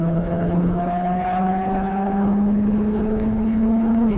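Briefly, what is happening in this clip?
Hyundai Veloster N TCR race car's turbocharged 2.0-litre four-cylinder under hard acceleration, heard from inside the cabin.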